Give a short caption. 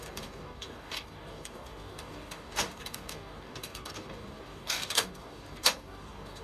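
Sharp plastic clicks and knocks from a microwave oven door being handled and fitted onto the oven.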